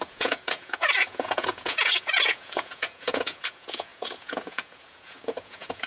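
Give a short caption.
Kitchen knife cutting raw sweet potatoes on a plastic cutting board: irregular sharp clicks and knocks as the blade goes through and strikes the board, with handling of the cut halves.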